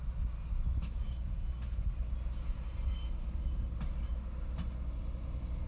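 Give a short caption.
Wind rumbling on the microphone over the faint running of a distant railcar crossing open country.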